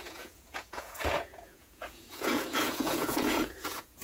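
Blister-carded toy cars being handled in a cardboard carton: a sharp knock about a second in, then a couple of seconds of rustling and scraping of card and plastic packaging.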